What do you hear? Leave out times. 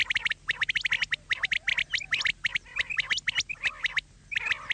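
Recorded quail calls played as a lure for netting quail.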